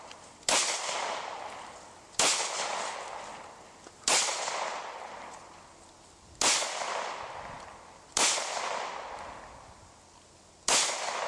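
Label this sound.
pistol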